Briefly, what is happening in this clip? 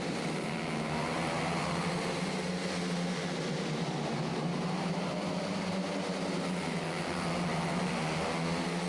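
A pack of quarter midget race cars running their small engines hard around a flat track, a continuous blended drone whose pitch wavers slightly as the cars lap.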